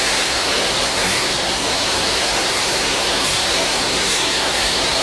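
Steady, even rushing noise from a running glass-vial conveyor and filling machine, with no distinct clinks, knocks or rhythm.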